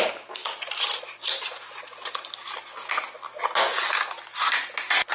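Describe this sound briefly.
Hard clear plastic packaging being handled and opened.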